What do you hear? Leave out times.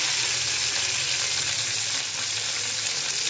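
Small whole fish frying in hot oil in a nonstick pan, with a steady, even sizzle.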